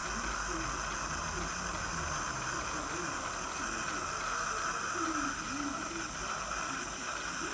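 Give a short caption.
Dental saliva ejector sucking air and saliva in the patient's mouth, a steady unbroken hiss.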